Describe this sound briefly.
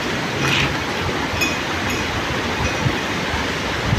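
Steady outdoor hiss.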